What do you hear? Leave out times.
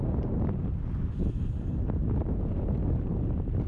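Heavy wind buffeting a helmet-mounted action camera's microphone on a fast mountain bike descent, with mountain bike tyres and frame rattling over dirt and loose rocks in scattered knocks.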